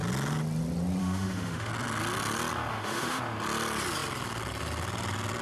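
Demolition derby cars' engines revving, the pitch rising and falling again and again as several cars rev at once.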